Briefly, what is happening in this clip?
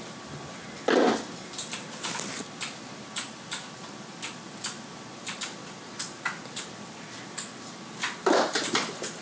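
A cat playing with a small toy on a hardwood floor: light scattered ticks and clicks.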